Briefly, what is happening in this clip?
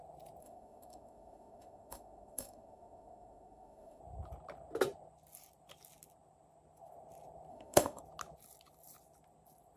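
Sharp plastic clicks and irregular crinkly crackling from a plastic makeup highlighter compact being opened and handled, with a faint steady hum underneath.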